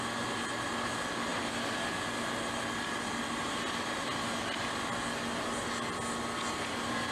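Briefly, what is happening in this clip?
Steady mechanical whirring hum with a constant low drone.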